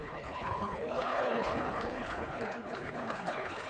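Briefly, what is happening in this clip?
Football match sound.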